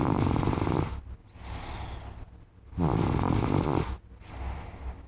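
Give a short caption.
Snoring.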